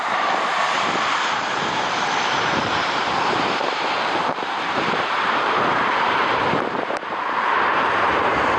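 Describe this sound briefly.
Jet airliner engine noise, swelling and easing, with gusting wind buffeting the microphone.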